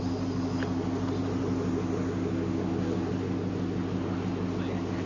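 Car engine idling steadily: an even low hum with no revving.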